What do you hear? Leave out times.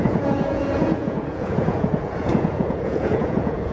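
Indian Railways express passenger train passing at speed.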